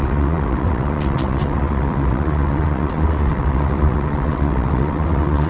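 Steady cabin drone of an Airbus A321-200 in flight, heard from inside the passenger cabin: a constant rush of engine and airflow noise.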